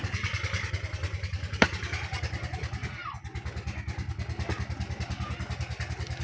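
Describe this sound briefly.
An engine idling steadily nearby.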